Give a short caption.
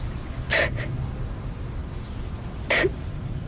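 A boy fighting back tears: two sharp sniffling breaths.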